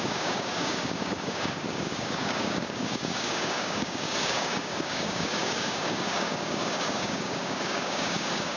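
Steady wind buffeting the microphone aboard a moving boat, over the rush of sea water and a low engine hum.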